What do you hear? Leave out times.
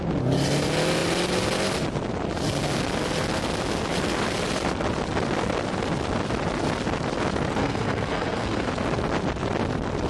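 Wind rushing past an open car window over steady engine and road noise as the car is driven fast on a winding course.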